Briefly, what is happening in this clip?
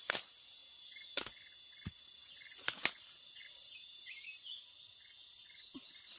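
Insects chirring in a steady high pitch, with scattered sharp knocks.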